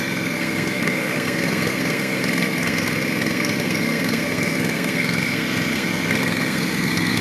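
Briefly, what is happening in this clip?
Chinese brushcutter's two-stroke engine, fitted with a 52 cc cylinder kit, idling steadily with a high whine over its low running note.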